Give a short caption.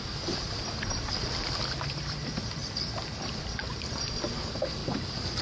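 Wooden canoe being paddled: paddle blades dipping and pulling through the water with small splashes and drips, over a low steady rumble.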